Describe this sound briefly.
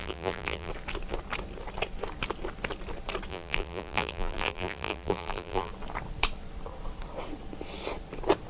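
Close-miked chewing and mouth sounds of someone eating egg fried rice and kimchi, with light clinks and scrapes of a metal spoon against a stainless-steel wok and bowl.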